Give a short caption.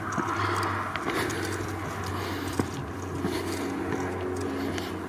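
Footsteps scuffing and tapping on stone steps, a few at irregular intervals, over a steady low background rumble.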